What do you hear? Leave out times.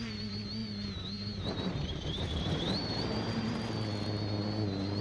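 Multicopter's electric motors and propellers whining, recorded from a camera on the craft, the pitch wavering up and down as the throttle changes.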